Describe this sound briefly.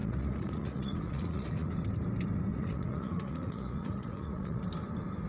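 Steady road and engine noise of a moving car, heard inside its cabin, low and even, with scattered light clicks and rattles.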